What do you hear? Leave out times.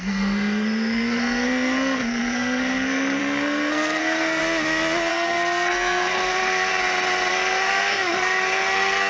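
Yamaha R6 600 cc inline-four race engine at full racing speed, heard from on board.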